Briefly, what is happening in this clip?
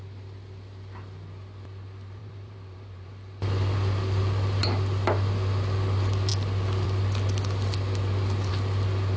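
A low, steady mechanical hum, such as a kitchen fan.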